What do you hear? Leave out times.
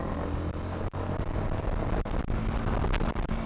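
Honda CBR125R's single-cylinder four-stroke engine running under way over wind rush.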